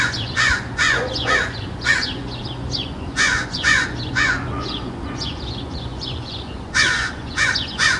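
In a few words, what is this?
crow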